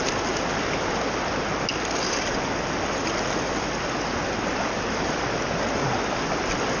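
Steady rush of river water flowing past, with a single brief click about two seconds in.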